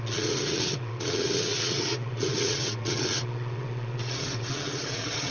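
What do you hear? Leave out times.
Jet wood lathe running with a steady low motor hum while a carbide chisel cuts into the spinning log blank. The cutting is a loud rasping hiss that breaks off and resumes many times as the tool meets and leaves the wood.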